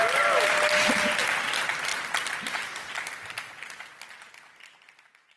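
Audience applauding, the clapping thinning and fading away to silence about five seconds in.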